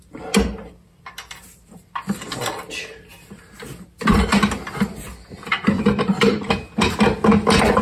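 Heavy steel bar clanking and knocking against the front pump of a 700R4 automatic transmission as the pump is worked loose: one sharp knock about half a second in, then from about halfway a rapid, uneven run of metal clanks.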